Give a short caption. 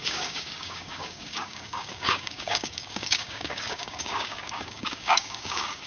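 Two dogs play-wrestling: a continuous, irregular run of scuffles, paw steps and breaths.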